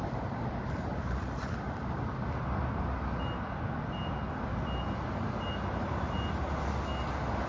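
A vehicle's reversing alarm beeping faintly and evenly, a little more than once a second, starting about three and a half seconds in, over a steady low rumble.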